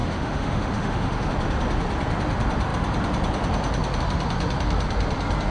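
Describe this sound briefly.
Steady rumble of vehicle noise.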